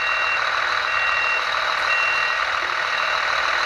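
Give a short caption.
Sound decoder of a Märklin H0 LINT 41 diesel railcar model playing a steady diesel idling sound through its small speaker.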